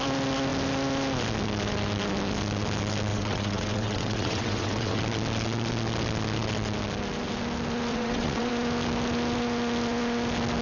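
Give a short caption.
Electric RC model Tucano's motor and propeller whining steadily, heard from on board the plane over heavy wind rush.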